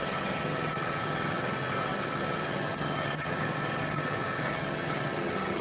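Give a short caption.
Model horizontal mill steam engines running steadily on their boilers: a fast, even mechanical whirr from the small engines with a constant high steam hiss.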